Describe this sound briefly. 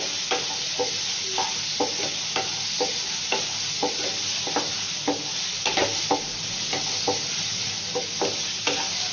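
Wooden spatula stirring and scraping chopped onion and capsicum in a hot nonstick pan, with rapid clicks against the pan and the vegetables sizzling as they are lightly roasted to soften.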